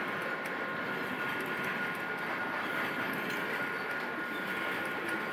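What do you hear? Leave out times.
Loaded coal hopper wagons of a freight train rolling past close by: steady rumble and clatter of steel wheels on the rails.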